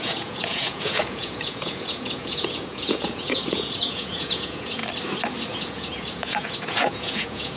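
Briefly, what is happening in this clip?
Grilled vegetables being worked off bamboo skewers and dropped into a clay mortar, giving scattered sharp knocks and clicks.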